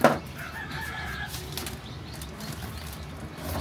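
Chickens making faint sounds over a low background rumble, with one sharp click shortly after the start.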